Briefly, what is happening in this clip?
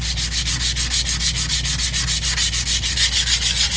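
Hand sanding of a cast-aluminum housing with 220-grit sandpaper.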